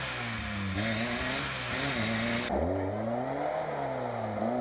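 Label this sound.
car engine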